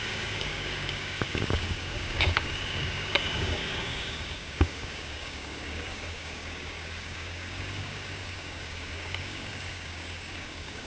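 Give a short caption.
Long-tail boat's engine running at speed, a steady low drone, with water rushing along the hull.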